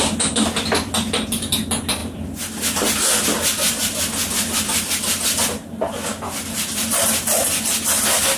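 Cloth wiping a bathroom sink counter in quick rubbing strokes, with a few short hissing sprays of cleaner from a trigger spray bottle.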